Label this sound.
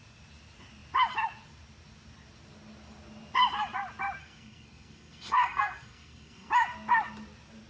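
dog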